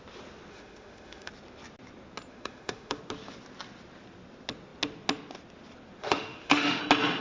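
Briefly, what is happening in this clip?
Bursts of sharp hammer taps, typical of tacking leather on a boot sole.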